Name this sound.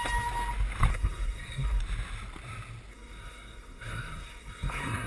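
dirt bike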